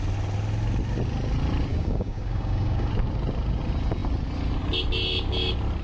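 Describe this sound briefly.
Steady low engine and wind rumble of a vehicle riding along a road.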